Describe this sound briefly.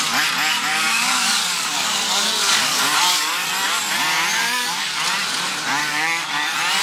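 Several 1:8 scale nitro RC buggy engines racing, each one revving up and dropping back over and over, their buzzing pitches overlapping.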